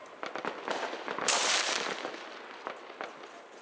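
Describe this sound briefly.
A dense, continuous barrage of firecrackers and fireworks going off, many overlapping bangs and crackles near and far.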